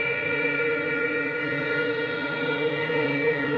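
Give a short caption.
Passenger train locomotive's air horn sounding as the train approaches: a short blast.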